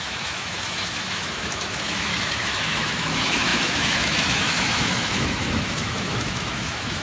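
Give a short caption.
Steady rain falling, with scattered drip clicks.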